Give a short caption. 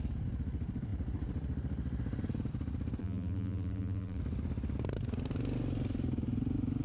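Sport quad (ATV) engine running under riding load, its pitch rising and falling as the throttle is opened and eased on a dirt trail.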